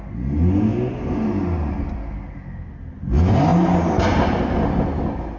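BMW M235i's turbocharged 3.0-litre straight-six, stage 2 tuned with an aftermarket air intake and Milltek exhaust, blipped while parked. A smaller rev rises and falls about half a second in, then a sharp rev near the middle falls back with a single crack from the exhaust, and another sharp rev starts near the end.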